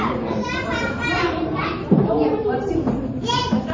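Several children's excited high-pitched voices, calling out and squealing without clear words, in a room with a little echo.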